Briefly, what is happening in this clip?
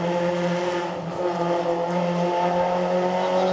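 Rally car engine running hard at high revs, a continuous engine note that slowly rises and falls as the car works through the stage.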